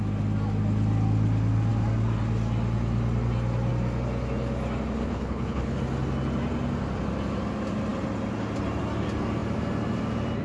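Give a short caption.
Gardner six-cylinder diesel engine of a Bristol RE bus, heard from inside the saloon while the bus is under way.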